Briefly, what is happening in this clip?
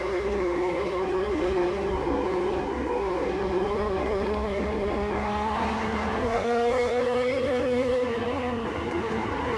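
600cc supersport race motorcycle engine at racing revs, heard from on board.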